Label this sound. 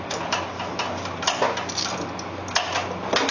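power tool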